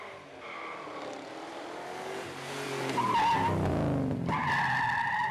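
Supercar engines driving past, their pitch falling as they go by, with high, steady tyre squeal that is loudest in the second half.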